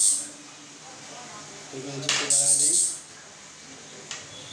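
Homemade electric fish-shocking inverter machine giving a loud, high-pitched hissing buzz under test. The buzz cuts off about half a second in and comes back briefly near the middle, over a low steady hum.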